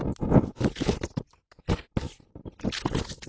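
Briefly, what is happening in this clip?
A large cardboard shipping box being opened and handled: irregular scraping, crunching and crackling of cardboard in bursts with short pauses.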